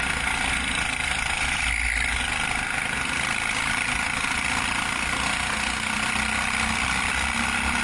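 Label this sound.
go-kart engine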